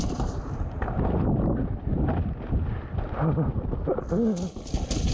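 Commencal Clash enduro mountain bike riding down a wet, muddy, rocky trail: tyres rolling and churning through mud, with the bike knocking and rattling over rocks and roots. Wind buffets the microphone throughout.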